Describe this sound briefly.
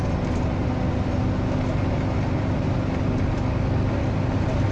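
Volvo B9TL double-decker bus's 9-litre six-cylinder diesel running under way, heard inside from the upper deck, with a steady vacuum-cleaner-like whine over the engine.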